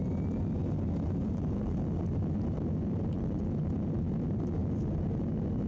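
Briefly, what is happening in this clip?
Airbus A321's jet engines spooling up for takeoff, heard from inside the cabin.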